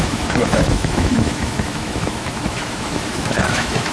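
Handling noise from a microphone stand being adjusted: scattered quiet knocks and clicks from the stand's clamp and shaft, picked up by the microphone mounted on it.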